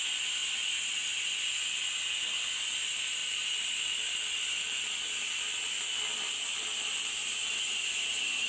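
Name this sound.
plasma cutter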